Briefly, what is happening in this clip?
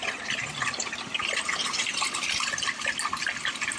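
RV black-tank waste water gurgling and trickling through a corrugated sewer hose, with many small pops, as the hose is squeezed along its length to help the flow.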